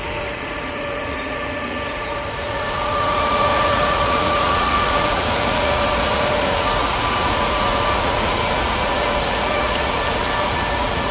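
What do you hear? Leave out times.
Class 87 electric locomotive and its coaches running past.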